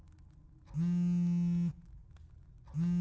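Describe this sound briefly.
Cell phone call signal.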